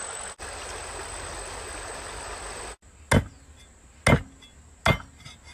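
Stream water rushing steadily for about three seconds, then a meat cleaver chopping a raw whole chicken on a thick round wooden chopping block: three heavy chops about a second apart and a lighter knock near the end.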